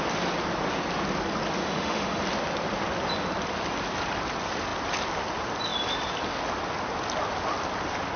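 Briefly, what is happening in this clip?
Steady waterside ambience: harbour water lapping and wind, with a couple of faint, brief high chirps.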